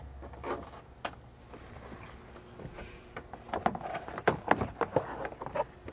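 Grey plastic interior pillar trim panel being worked loose and pulled free, giving a scatter of light plastic clicks and rattles that are busiest from about three and a half to five seconds in.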